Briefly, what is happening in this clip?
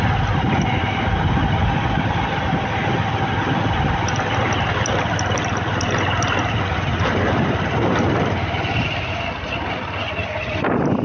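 Motor vehicle engine running steadily with road noise.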